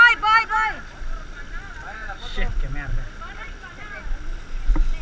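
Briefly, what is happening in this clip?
Several people talking and calling out, indistinct and at a distance, over a steady background hiss.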